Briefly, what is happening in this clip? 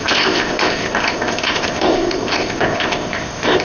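Steel clamping mechanism of a Liftomatic drum handler being slid into the unit frame over the spider arms: a run of irregular metal clicks, clanks and scrapes as it seats and locks into place.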